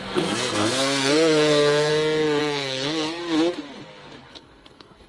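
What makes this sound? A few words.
dirt bike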